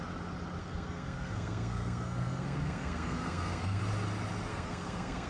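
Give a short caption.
Outdoor ambience: a steady low hum of distant road traffic.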